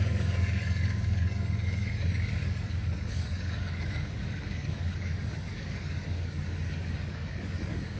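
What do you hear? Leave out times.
CN freight train passing close by.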